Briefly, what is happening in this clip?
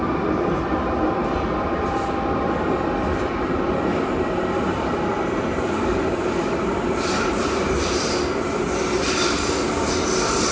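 Metrovagonmash 81-717 metro car running at speed, heard from inside the car: a steady rumble of wheels on rail under a constant hum.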